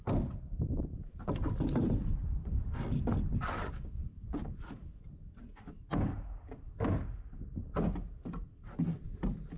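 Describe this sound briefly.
Sledgehammer blows on wooden framing lumber over an OSB subfloor deck.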